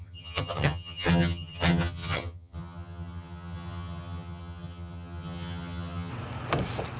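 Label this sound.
telephone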